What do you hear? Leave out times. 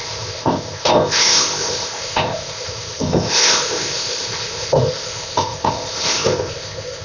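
Beef, chopped tomatoes and spices sizzling in a metal pot while a black spatula stirs them. There are swishing scrapes along the pot several times and short sharp knocks of the spatula against the metal: the masala is being fried until the tomatoes soften.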